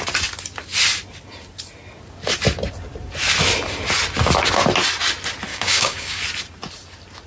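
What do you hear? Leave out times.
Stickers being peeled off a paper sticker sheet and pressed onto a magazine page, the sheet rustling as it is handled: faint, irregular crinkling and tearing in a few short clusters.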